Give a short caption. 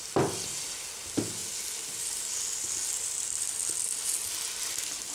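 Chicken cutlet batter shallow-frying in a little oil in a non-stick frying pan: a soft sizzle that builds.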